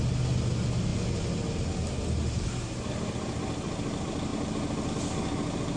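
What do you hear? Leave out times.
Mercedes-Benz Citaro G articulated city bus heard from inside the passenger cabin, its diesel engine running steadily.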